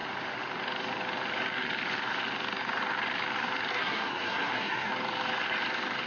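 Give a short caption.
US Coast Guard MH-65 Dolphin helicopter hovering low, its twin turboshaft engines and ducted-fan tail rotor giving a steady whine over the rotor noise.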